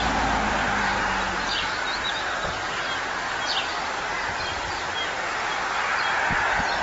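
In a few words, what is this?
birds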